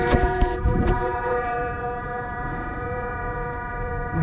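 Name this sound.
kite flute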